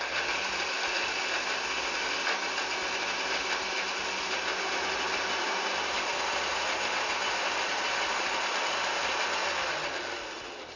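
Countertop blender running steadily, puréeing a tomato with no added water, then switched off and winding down near the end.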